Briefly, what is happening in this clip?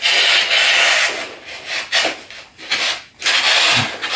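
Utility knife slicing through a folded length of non-woven wallpaper, a rasping hiss in several separate strokes.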